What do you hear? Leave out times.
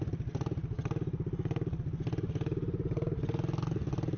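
Motorcycle engine running under the rider while riding, a deep, rapid, even pulsing exhaust beat. The rider calls the bike one that "ronca pra caramba", meaning it has a very loud exhaust note.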